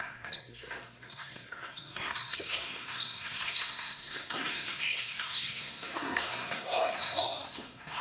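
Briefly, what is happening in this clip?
Table tennis rallies: the ball clicking off paddles and the table in quick exchanges, with many separate knocks throughout, over indistinct voices in a large hall.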